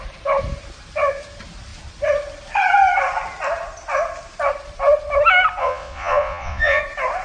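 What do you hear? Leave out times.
A pack of rabbit-hunting hounds baying, many voices overlapping in bursts with brief lulls: the dogs are in full cry, running a rabbit on its scent trail.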